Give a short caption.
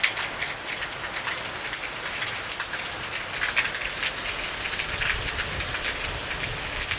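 Steady rain, a dense hiss of many drops hitting the ground.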